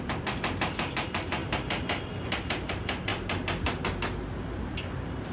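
Large kitchen knife chopping vegetables on a plastic cutting board: fast, even knocks, about five or six a second, that stop about four seconds in.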